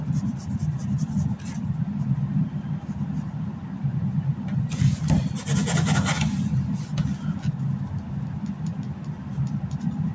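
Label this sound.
pen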